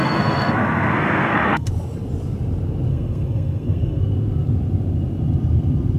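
A steady rushing noise that cuts off suddenly about two seconds in, giving way to the low, steady rumble of a car driving slowly, heard from inside the cabin.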